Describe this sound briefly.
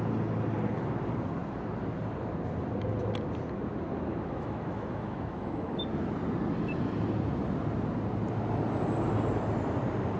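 Steady city street traffic noise with a low, steady hum underneath.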